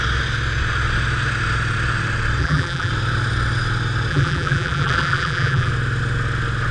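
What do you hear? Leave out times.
Motorcycle engine running steadily at cruising speed, heard from the rider's seat, with a constant rush of wind and road noise over it.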